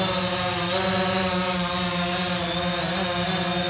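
DJI Phantom 4 Pro quadcopter hovering, its propellers giving a steady buzzing whine made of several held tones.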